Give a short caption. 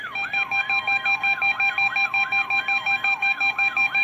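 NOAA weather radio receivers going into alarm on a weekly test.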